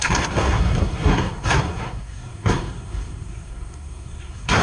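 Corroded aluminium sheet and scrap metal being thrown into a wooden-sided trailer: a series of clattering knocks, with one loud crash near the end.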